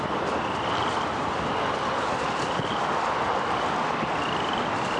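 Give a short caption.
Strong, gusty storm inflow wind rushing over the microphone, mixed with road traffic.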